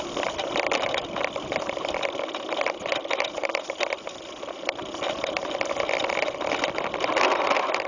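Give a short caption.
Mountain bike riding fast over a rough dirt trail, picked up by a camera mounted on the bike: a dense, continuous rattle and clatter of the bike and mount over bumps, with tyre noise on the dirt.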